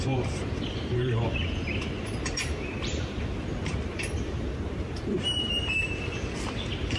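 A few faint clicks of a plug spanner working a chainsaw's spark plug loose, over quiet forest background with a bird calling briefly about halfway through.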